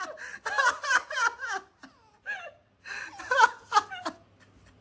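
People laughing in quick, repeated giggles, two spells of it with a short pause between.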